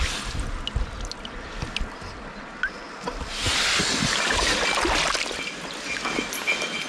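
Shallow river water splashing and sloshing at the bank: a short burst at the start and a longer, louder one about three and a half seconds in, over the steady low wash of the stream.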